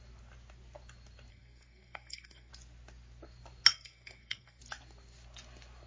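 Metal spoon clinking and tapping against a ceramic bowl of ice cream: scattered light clicks, with one sharp clink about three and a half seconds in and a few lighter ones just after.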